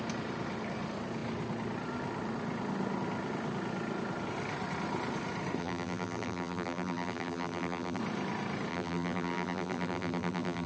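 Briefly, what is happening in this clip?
Mitsubishi compact tractor's diesel engine running steadily, heard from the driver's seat.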